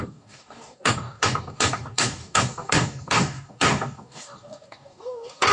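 A quick run of about eight sharp knocks, two to three a second, starting about half a second in, then a single louder knock near the end.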